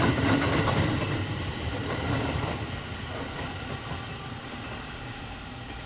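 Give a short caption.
Aoimori Railway 701 series electric train pulling away from the platform and passing close by. Its motor whine rises in pitch as it gathers speed, with wheels clattering on the rails.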